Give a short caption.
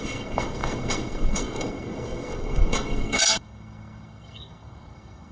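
Cutlery clicking and scraping against a ceramic plate: a string of sharp clicks.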